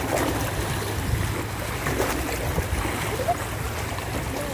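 Small waves washing against the rocks of a shoreline, with a couple of louder washes, over a steady low rumble of wind on the microphone.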